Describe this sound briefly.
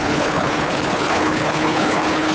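Onboard sound of a radio-controlled model Ju-87B Stuka flying at full throttle: its motor and propeller hold one steady tone, under a constant rush of wind over the airframe.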